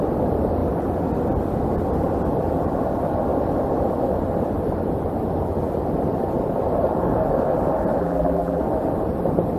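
Steady rain falling, an even dull hiss with no distinct drops or calls.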